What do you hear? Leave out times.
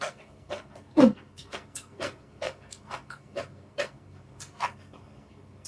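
Close-miked eating of stir-fried ramen noodles with bean sprouts.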